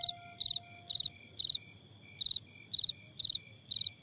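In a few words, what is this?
cricket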